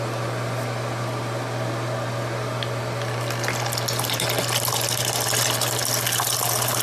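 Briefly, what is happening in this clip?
Liberex electric makeup brush cleaner's spinner motor running with a steady hum.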